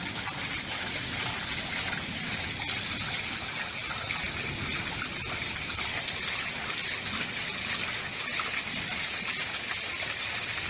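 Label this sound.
water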